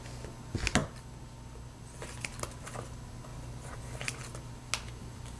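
Scissors snipping into a thin plastic packet and the plastic crinkling as hands handle it: scattered light clicks and rustles, the loudest about half a second in.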